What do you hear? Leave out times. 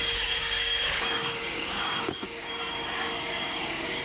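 Handheld car vacuum cleaner, powered from the car's cigarette-lighter socket, running steadily with a motor hum and a thin high whine as its nozzle is worked over the seat and floor mat.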